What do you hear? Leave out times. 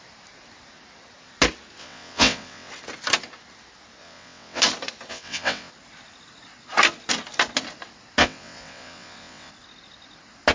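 Sharp knocks and clacks of bamboo being worked with hand tools.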